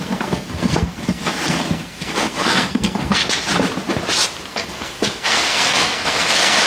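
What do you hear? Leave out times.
Foam blocks being pushed and rubbed by hand through the filler opening of a plastic racing fuel cell: irregular scuffing, creaking and light knocks.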